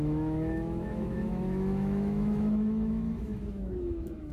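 1990 Acura Integra DA9's 1.8-litre four-cylinder through a GReddy SP2 exhaust, heard inside the cabin, being revved. The revs climb steadily for about two and a half seconds, hold briefly, then drop back near the end.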